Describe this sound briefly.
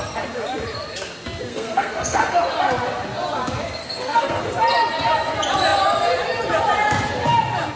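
Basketball being dribbled on a hardwood gym floor, with players' and spectators' voices echoing in the large hall.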